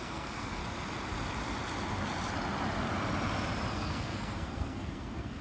Sound effects > Vehicles
A car passing by from distance on Lindforsinkatu 2 road, Hervanta aera. Recorded in November's afternoon with iphone 15 pro max. Road is wet.
rain, tampere